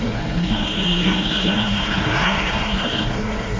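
Road traffic: vehicle engines running with a steady low rumble. A high, thin steady tone sounds from about half a second in and stops about three seconds in.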